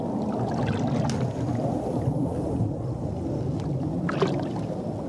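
Water sloshing against the pontoons of a Classic Accessories Colorado XT kick boat, a steady rushing noise with a few faint ticks over it, which drops away near the end.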